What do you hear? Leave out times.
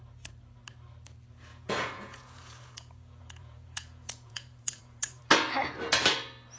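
Hard candy canes being bitten and crunched close to the microphone: sharp cracks scattered throughout.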